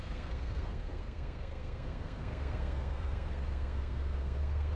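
A vehicle running: a steady low engine and road rumble that grows heavier about halfway through.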